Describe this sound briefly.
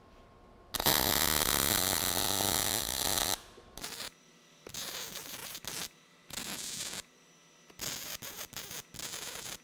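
MIG welding arc on steel plate.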